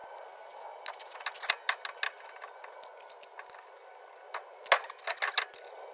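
A Porsche 914's wheel rocked by hand on its hub, giving two bursts of sharp clicks and knocks, the first about a second in and the second about four and a half seconds in. This is the play of a wheel bearing with a little wiggle in it.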